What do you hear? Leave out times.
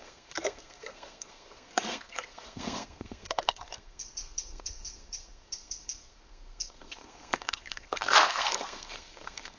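Handfuls of carp bait (maize, tiger nuts and seed mix) scooped by hand and thrown onto a lake, landing with spattering splashes.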